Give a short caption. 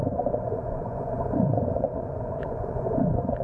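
Underwater sound picked up through a camera housing.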